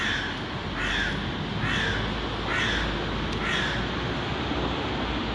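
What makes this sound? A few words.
crow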